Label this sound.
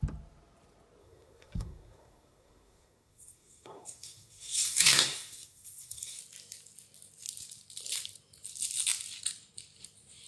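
garlic peeling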